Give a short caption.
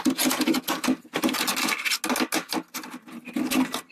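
Steel levers clicking and scraping against the metal spring pulley of a roller shutter as it is wound round to tension the new spring: a quick, irregular run of clicks and rattles broken by a few short pauses.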